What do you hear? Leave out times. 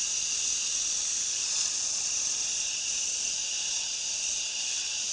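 Wooden segmented-bowl ring, held in a band clamp, pressed against an 80-grit sanding disc spinning on a lathe: a steady abrasive hiss as its glue face is sanded flat.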